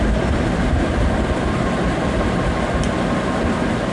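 Steady low background hum and hiss, with a faint click about three seconds in.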